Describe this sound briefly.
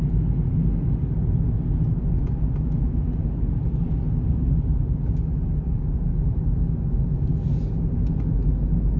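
A car driving at town speed: a steady low rumble of engine and tyres on the road, with a few faint short clicks.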